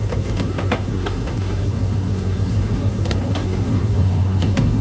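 Chevrolet TrailBlazer SS's cammed factory 6.0-litre V8 with long-tube headers, idling steadily with a deep, even note as it backs slowly out of an enclosed trailer. A few sharp clicks sound over the idle.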